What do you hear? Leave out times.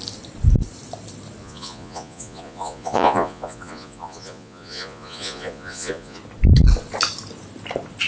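Close-up eating sounds: a person chewing and biting into saucy fried chicken lollipops, with many small wet clicks and smacks. A few louder low thumps stand out.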